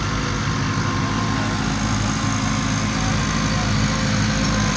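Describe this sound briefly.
Farm tractor's diesel engine running steadily while it pulls a rotary tiller through dry soil.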